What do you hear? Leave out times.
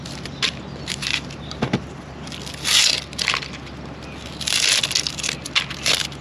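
Dry red onion skins crackling and tearing as they are peeled off with a knife, in irregular bursts.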